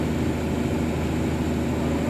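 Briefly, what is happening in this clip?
An engine running steadily at constant speed, a low drone.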